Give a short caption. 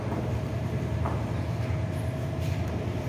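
A steady low hum, with a few faint ticks and scratches of chalk writing on a blackboard.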